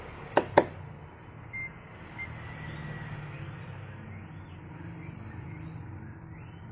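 An insect, cricket-like, chirping in quick even high pulses, in runs of a second or two that stop and start, over a steady low hum. Two sharp clicks come close together about half a second in.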